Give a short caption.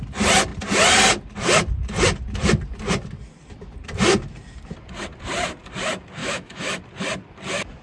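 Cordless drill driving screws into a plywood board in a string of short bursts, its motor pitch rising as it spins up on some of them.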